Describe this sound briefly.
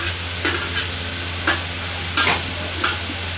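Stainless steel plate clinking against a steel mixer-grinder jar as chopped tomato is pushed off it: several irregular light clicks and taps. A steady low hum runs underneath.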